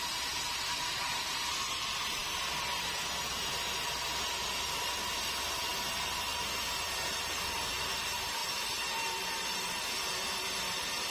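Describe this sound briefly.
Large band sawmill running steadily as its blade cuts lengthwise through a meranti log, a continuous hiss with a thin steady whine.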